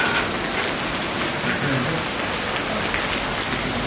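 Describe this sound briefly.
Steady rain falling on the street and rooftops, a dense, even hiss of drops that holds at one level throughout.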